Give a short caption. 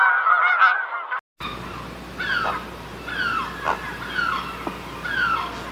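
A run of separate animal-sound clips edited one after another.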